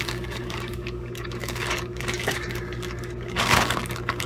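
Clear zip-lock plastic bag crinkling and rustling as it is handled, with a louder rustle a little before the end.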